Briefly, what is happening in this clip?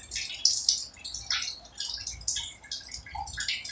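Small irregular clicks, ticks and light scrapes of a screwdriver and wire being worked against the metal terminals of a water pump pressure switch.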